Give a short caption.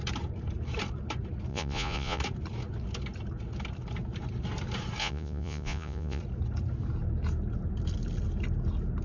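Close-up chewing and mouth sounds of someone eating fried street-food balls.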